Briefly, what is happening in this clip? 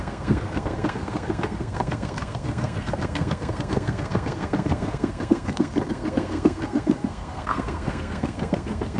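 A large two-handled crescent knife rocking through raw beef on a wooden stump block, hand-mincing the meat. The blade strikes the wood in rapid, uneven knocks.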